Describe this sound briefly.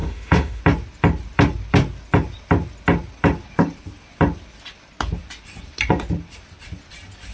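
Whole-wheat dough being kneaded by hand on a wooden counter.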